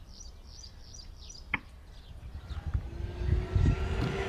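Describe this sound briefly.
Birds chirping over a low outdoor rumble.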